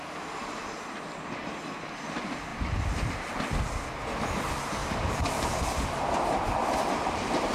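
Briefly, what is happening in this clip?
Two-car Ichibata Electric Railway 3000 series electric train, a former Nankai 21000 series, passing by with its wheels clattering over the rail joints.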